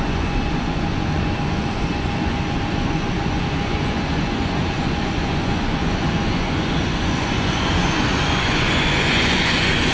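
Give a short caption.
Pilatus PC-12's single Pratt & Whitney PT6A turboprop engine running at low power during its landing roll and taxi: a steady hum with a faint steady whine.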